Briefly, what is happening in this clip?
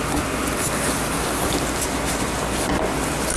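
Scattered light clicks and taps as screws are started by hand into a car's inner fender liner at the wheel opening, over faint room tone.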